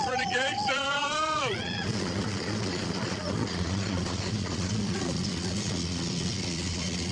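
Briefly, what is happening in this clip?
The Giant Dipper's wooden roller coaster train rumbles along its track in a steady running noise.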